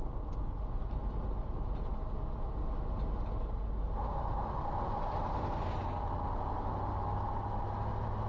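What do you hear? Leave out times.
Ural logging truck's YaMZ-238 V8 diesel running steadily while the truck drives.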